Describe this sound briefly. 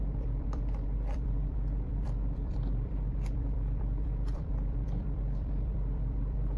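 Metal palette knife scraping and spreading thick texture paste over a gritty, textured canvas in short, irregular scratches, over a steady low background hum.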